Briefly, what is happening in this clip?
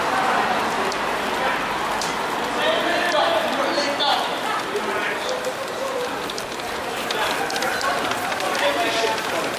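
Busy outdoor ambience: indistinct voices and chatter over a steady rushing background noise.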